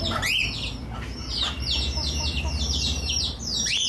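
Birds chirping: a short rising call about half a second in, then a quick run of high, short chirps, several a second, lasting over a second.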